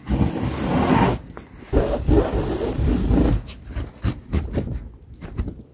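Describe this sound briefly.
Reinforced poly tarp being handled and roped off.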